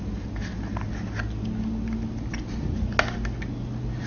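Metal spoon clicking and scraping in a plastic yogurt cup, with soft mouth sounds of eating yogurt. One sharper click comes about three seconds in.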